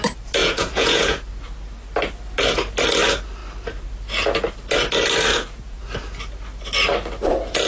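Stainless-steel pet bowl being pushed by a cat's paw, scraping and knocking on a wooden floor in a series of short bursts.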